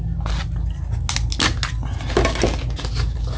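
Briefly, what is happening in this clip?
Paper rustling and scattered light taps from rubber stamps and a stamp block being handled and pressed onto a paper page, over a steady low hum.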